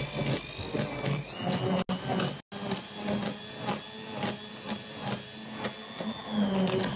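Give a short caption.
Hand-held immersion blender running in a pot of braising sauce, puréeing the softened vegetables into the liquid to thicken it. A steady motor whine with rapid, irregular clicking and churning from the blade in the sauce.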